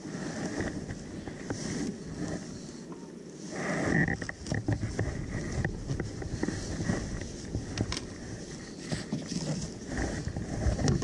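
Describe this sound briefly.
Wind buffeting the microphone and water lapping against a kayak hull, with scattered small knocks and clicks from handling gear aboard.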